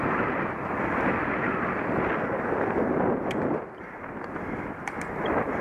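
Wind buffeting the microphone of a camera on a moving bicycle: a steady rushing noise that eases briefly about four seconds in, with a few light ticks.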